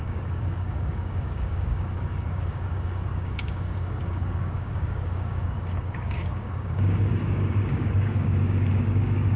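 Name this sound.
truck engine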